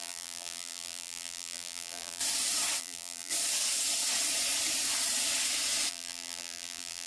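Sliced yellow cucumber sizzling steadily in a pan just uncovered and steaming, while a wooden spatula stirs it with a few soft knocks against the pan.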